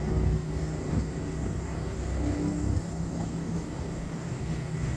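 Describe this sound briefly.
Kawasaki Vulcan 900 Classic SE's V-twin engine running under way on the road, mixed with wind and road noise.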